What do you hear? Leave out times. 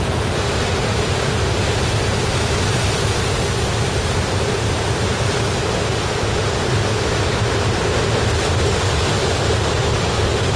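Ocean surf breaking over rocks: a continuous rushing wash of white water that swells a few times as bigger waves come in.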